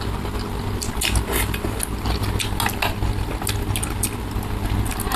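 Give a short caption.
Eating sounds from a bowl of instant noodle soup: forks and spoons clicking against ceramic bowls and chewing.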